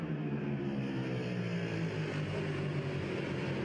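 Racing motorcycle engine running steadily, its pitch slowly falling.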